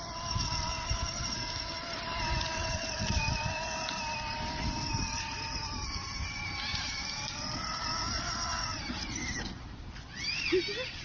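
Children's battery-powered ride-on toy motorbike running, its small electric motor and gearbox giving a steady whine, with low rumble from the plastic wheels on the paving tiles. The whine fades about nine seconds in.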